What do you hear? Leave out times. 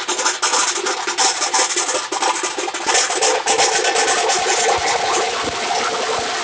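Dhol tasha pathak drumming: massed dhol drums with tashas and cymbals, loud and dense.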